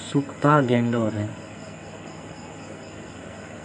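A man's voice for about a second, a brief spoken sound, then low steady background hiss. A cricket's high trill cuts off just at the start.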